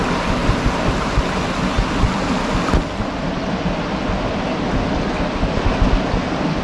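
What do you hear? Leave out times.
Shallow river rushing over stones and around boulders: a steady rush of running water.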